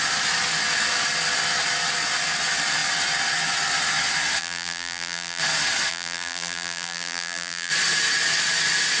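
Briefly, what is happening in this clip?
Log band saw running and sawing lengthwise through a log: a steady hiss with a constant high whine, unbroken throughout.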